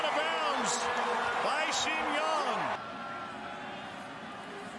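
Stadium crowd cheering loudly at a touchdown, with shouting voices over it. The cheer cuts off abruptly about two and a half seconds in, leaving a quieter crowd murmur.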